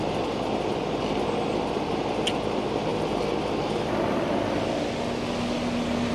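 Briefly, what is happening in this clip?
Goodman air-conditioner condensing unit running steadily, its compressor and condenser fan going again on a new capacitor and contactor.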